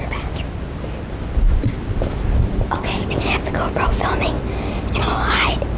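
A boy whispering close to the microphone, a few soft breathy phrases, mostly in the second half.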